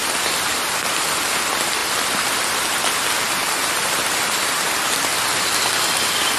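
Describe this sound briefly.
Steady rain falling, an even hiss with a few sharp drop ticks scattered through it.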